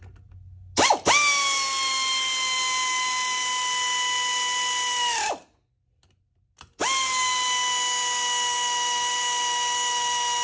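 Cordless electric ratchet running two 13 mm bolts down. The motor whine spins up, holds a steady pitch for about four to five seconds and winds down, then does the same again after a short pause.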